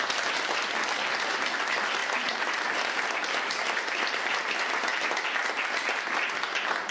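Concert audience applauding: dense, steady clapping that dies away quickly near the end.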